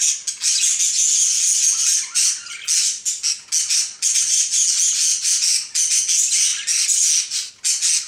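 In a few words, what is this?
budgerigar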